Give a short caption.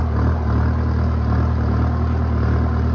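Kubota M6240 tractor's diesel engine running steadily under load as it pulls a disc plough through dry soil.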